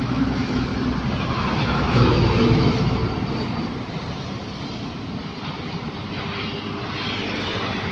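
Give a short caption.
Road traffic going by: motorbikes, cars and a heavy diesel truck.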